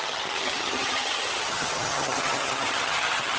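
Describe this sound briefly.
Proto 2000 HO-scale GP20 model locomotive running at near full power, with a steady whirring hum and rumble from its motor and from the wheels of a string of hopper cars rolling over the track.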